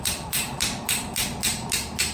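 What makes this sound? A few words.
ratchet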